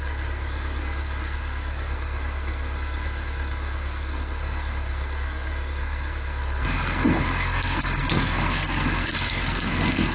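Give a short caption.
LKT 80 forestry skidder's diesel engine running with a low drone, mixed with irregular metallic knocks and rattles.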